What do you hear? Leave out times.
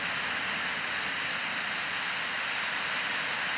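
Ocean surf breaking and washing up the beach: a steady, even rushing noise.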